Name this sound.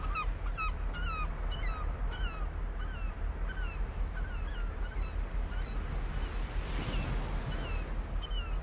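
ocean waves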